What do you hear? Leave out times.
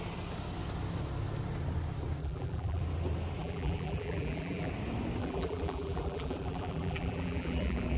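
Low, steady road-and-rail rumble at a railroad crossing after the train has passed, with no crossing bell ringing.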